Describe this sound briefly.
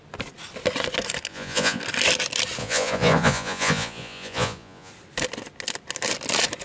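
Clear plastic packaging bag crinkling and rustling in the hands as the plastic beard-shaping template is taken out of it, in two long stretches of crackling.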